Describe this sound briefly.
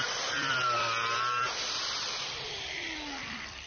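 Handheld angle grinder sanding the face of a wooden cutting board, its motor whine rising and dipping as it is worked across the wood.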